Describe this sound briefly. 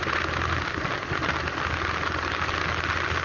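Motorcycle riding along a wet road: a steady engine note under wind and road noise, the engine pitch shifting a few times with speed.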